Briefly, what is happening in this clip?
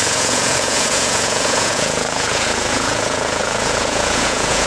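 EC135-type air ambulance helicopter running on the ground with its rotor turning and a high turbine whine that rises slowly in pitch.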